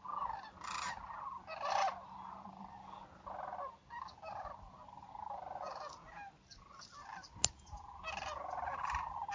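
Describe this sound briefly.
A large flock of sandhill cranes calling, many calls overlapping in a continuous chorus.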